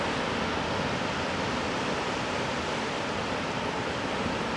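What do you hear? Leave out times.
Ocean surf breaking and washing onto the beach, a steady rushing noise, with wind on the microphone.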